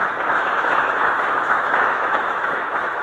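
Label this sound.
applause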